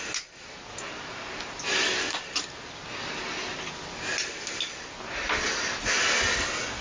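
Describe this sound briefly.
Handling noise on a phone's microphone: a scatter of sharp clicks and taps.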